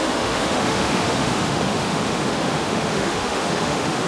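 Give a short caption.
Surf breaking on a sandy beach: a steady rush of waves that swells a little now and then.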